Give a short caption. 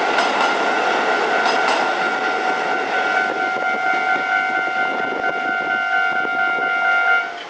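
Japanese level-crossing warning bell ringing continuously while an electric commuter train's wheels clatter over rail joints and points.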